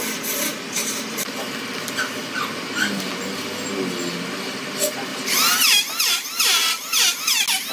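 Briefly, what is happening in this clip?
Electric hand planer shaving end grain on a log top, its whine dipping and rising in pitch over and over as it is pushed across the wood.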